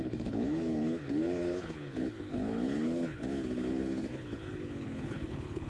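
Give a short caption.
Dirt bike engine running on a trail ride, its revs rising and falling repeatedly as the throttle is worked.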